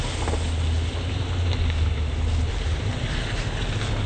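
The Nissan Patrol's naturally aspirated 5.6-litre V8 pulls under steady throttle in low range as the four-wheel drive climbs a slippery dirt hill: a steady low drone of engine and drivetrain.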